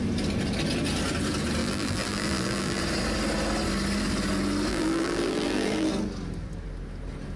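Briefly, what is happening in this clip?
Pro Street Chevy Nova's engine running with a heavy low rumble while cruising at low speed.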